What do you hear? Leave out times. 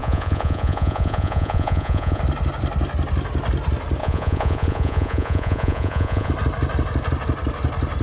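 Single-cylinder diesel engine of a loaded công nông farm dump truck chugging with a fast, even beat, working under load to move the truck over soft, churned ground.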